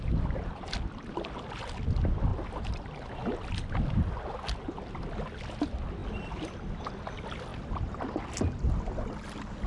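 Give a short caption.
Kayak paddle strokes: the blades dip and splash through river water, with dripping and irregular small knocks and splashes.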